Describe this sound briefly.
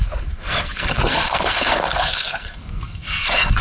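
Water splashing and sloshing as a hooked snook is fought on a spinning rod and reeled toward a small skiff.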